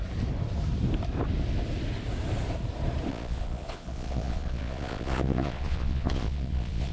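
Wind rumbling on the microphone of a snowboarder's action camera while riding through soft snow, with short scrapes and knocks from the snowboard on the snow scattered through it.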